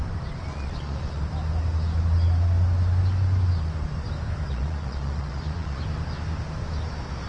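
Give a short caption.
Outdoor street ambience: small birds giving many quick, short high chirps over a low steady rumble of traffic.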